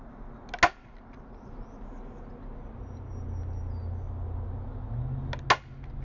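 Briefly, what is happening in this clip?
A stapler driving staples through watercolor paper into a Gatorboard foam board.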